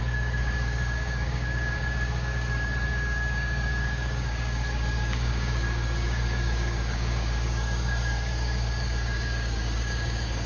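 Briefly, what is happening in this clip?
A 317 kW LS3 6.2-litre V8 idling steadily, still cold from a cold start. A steady high-pitched whine runs along with the idle.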